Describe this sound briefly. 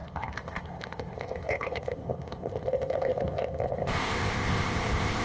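Flowing river water.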